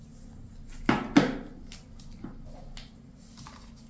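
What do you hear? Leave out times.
A smartphone box and its contents being handled during unboxing: scattered knocks, clicks and rustles of packaging and the phone.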